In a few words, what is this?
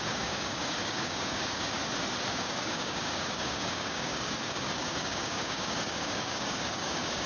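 river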